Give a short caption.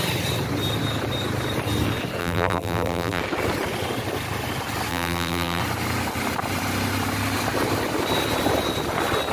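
Motorcycle engine running under way with wind and road noise, its note rising and falling with the throttle.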